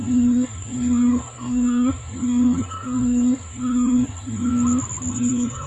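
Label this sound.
buttonquail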